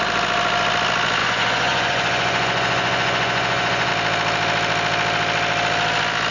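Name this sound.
diesel engine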